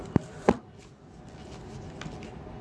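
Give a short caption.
Hands handling packaging: rustling and scattered light taps.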